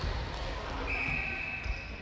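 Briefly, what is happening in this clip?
Indoor volleyball rally in a large echoing hall: players' voices calling out, several short high squeaks of sneakers on the hardwood court, and the sharp knocks of the ball being hit.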